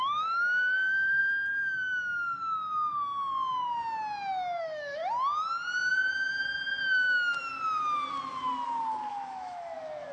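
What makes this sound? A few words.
fire engine siren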